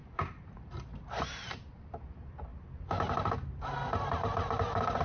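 Ryobi cordless drill backing screws out of a wooden 2x4 frame: a short spin about one and a half seconds in, then a longer, louder run from about three seconds with rapid clicking.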